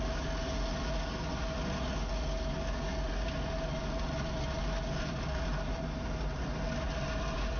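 Bobcat 463 skid steer's diesel engine running steadily while the machine drives forward pushing a plow blade, heard close up from on board, with a steady whine over the engine noise.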